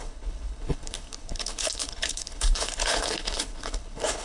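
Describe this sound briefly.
Foil trading-card pack wrappers crinkling and tearing as they are handled and ripped open, in several bursts of crinkly rustling.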